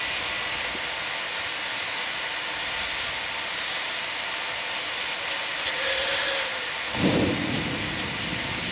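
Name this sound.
hiss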